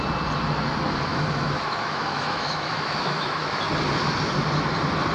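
Steady road noise from inside a moving car: tyres on the road and the engine running, with passing traffic around it.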